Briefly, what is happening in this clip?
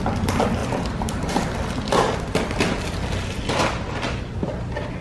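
Foil wrapper and small cardboard blind box being torn open and handled, making an irregular string of sharp crinkles and crackles.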